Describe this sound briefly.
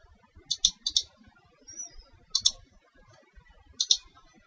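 Computer mouse button clicks.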